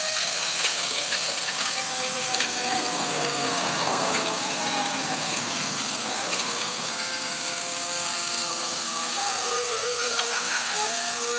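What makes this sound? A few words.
machine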